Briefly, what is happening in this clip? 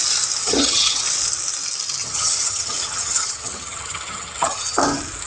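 Cubed onion, garlic, ginger and green chilli sizzling in hot oil in a frying pan, with a wooden spatula scraping the pan a few times as they are stirred.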